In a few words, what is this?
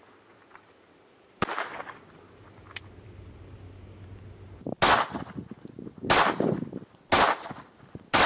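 pistol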